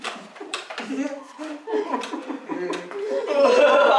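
A group of teenage boys breaking into loud laughter about three and a half seconds in. Before that come muffled voices from mouths full of candy and a few sharp clinks.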